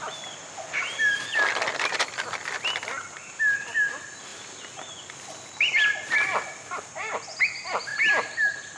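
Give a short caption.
Rainforest ambience.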